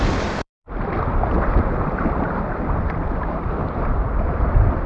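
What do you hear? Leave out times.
Sea kayak under paddle: water splashing and rushing along the hull with wind buffeting the microphone.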